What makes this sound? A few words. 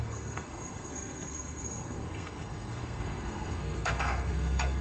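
rumble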